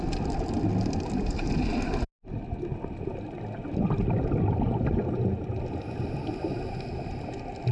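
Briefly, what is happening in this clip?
Scuba diver's regulator breathing underwater, muffled through the GoPro housing.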